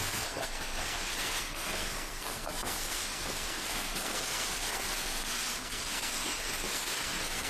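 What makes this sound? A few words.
puppy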